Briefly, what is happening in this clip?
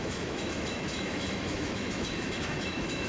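CSX mixed freight train's boxcars and tank cars rolling past, with the steady clatter of wheels over the rail joints.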